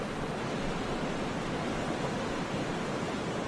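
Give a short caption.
Steady rushing of a wide, fast, turbulent river: muddy brown water churning and breaking into white foam.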